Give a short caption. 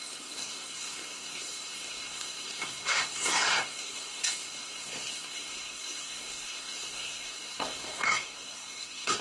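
Marinated pork belly sizzling in a frying pan, with repeated clinks and scrapes of a metal spoon on a steel plate as the marinade is scraped into the pan.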